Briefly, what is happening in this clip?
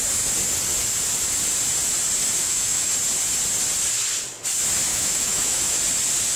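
Steam hissing loudly and steadily from a Royal Star espresso coffee machine as its valve is held open to vent the boiler pressure.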